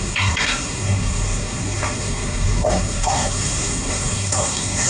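Dry red chillies frying in hot sesame oil with spluttered mustard seeds in a pan: a faint, steady sizzle with scattered small pops and crackles.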